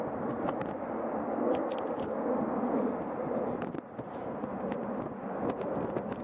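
Boeing 777-200 airliner landing: a steady rushing jet-engine noise as it flares and touches down, with a few faint clicks.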